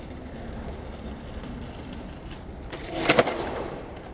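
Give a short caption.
Skateboard on concrete.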